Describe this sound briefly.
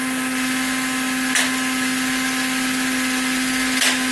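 Electric motor of a curved vertical blind track running.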